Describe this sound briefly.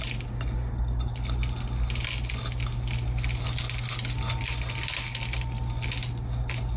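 Scattered clicks and taps of fingers and fingernails handling a small glass globe terrarium as an African violet is worked loose from it, over a low steady hum.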